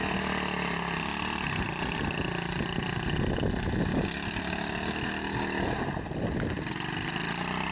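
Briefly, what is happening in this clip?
Small youth quad's engine revving up and down as it rides, its pitch rising and falling with the throttle.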